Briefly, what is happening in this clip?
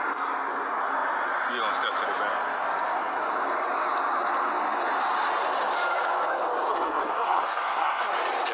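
Steady loud rushing noise of a freight train rolling past, picked up by a police body camera.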